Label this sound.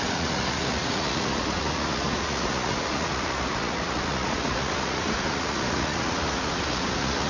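surf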